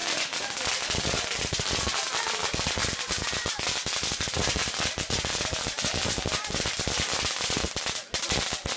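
A long string of firecrackers going off in rapid, unbroken succession, a dense crackle of bangs with a brief lull shortly before the end.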